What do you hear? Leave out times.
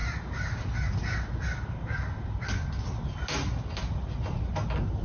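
Rear-window trim molding of a 1978–82 Corvette being handled and laid against the glass, giving faint scrapes and taps.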